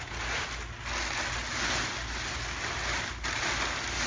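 Thin clear plastic wrapping crinkling and rustling as it is pulled off a mattress and bunched up by hand, in uneven swells, with the loudest rustle near the end.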